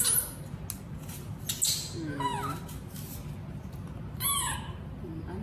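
Baby monkeys giving a few short, high squealing calls that slide down in pitch, one about one and a half seconds in and another about four seconds in. A sharp click just before the first call is the loudest sound.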